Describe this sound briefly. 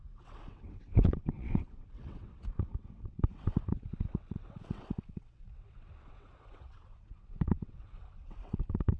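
Wind buffeting the microphone in irregular low thumps and rumble, with water sloshing at the shallow shoreline.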